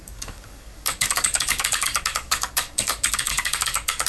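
Computer keyboard typing: a few single key clicks, then from about a second in a fast run of keystrokes as a password is typed into the field and again into the confirm field.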